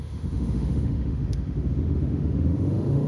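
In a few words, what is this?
vehicle engine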